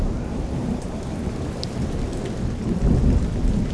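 Steady rain with low thunder.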